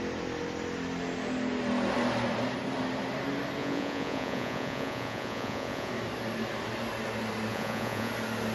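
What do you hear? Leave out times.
Light pro stock pulling tractor's turbocharged diesel engine running hard under load.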